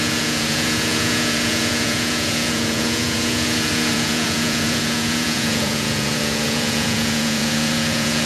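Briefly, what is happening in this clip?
McLaren MP4/2B's TAG-Porsche 1.5-litre twin-turbo V6 idling steadily.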